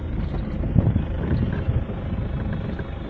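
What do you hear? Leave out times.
A car driving on a rough dirt mine road, heard from inside.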